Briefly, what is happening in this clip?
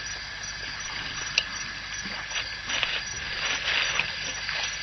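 Night-time waterhole ambience.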